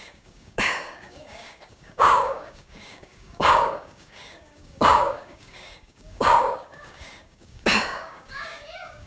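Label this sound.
breathing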